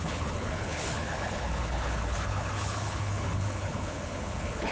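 Class 144 Pacer diesel railcar running, heard inside the driving cab: a steady low engine and running rumble with faint whining tones, broken by a few short hisses.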